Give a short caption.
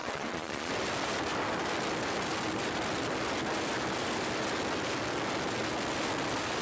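Heavy wind rush on the microphone of a Yamaha R15M held flat out at high speed in top gear, with the steady drone of its 155 cc single-cylinder engine beneath.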